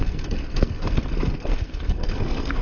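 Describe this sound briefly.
Mountain bike descending fast on a dirt and rock trail: tyres rolling and crunching over the gravel, the bike rattling over bumps, and wind buffeting the action camera's microphone.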